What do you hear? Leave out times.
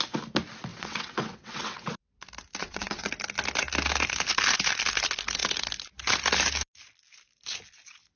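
Hands pressing, poking and squeezing different slimes in a run of short clips, making crackling, popping and tearing sounds: green cloud slime under a bead net, a bowl of pink beads stirred with a honey dipper, and soft green slime squeezed in the fist. The sound breaks off and changes at each cut, and the densest, loudest crackling comes in the last stretch.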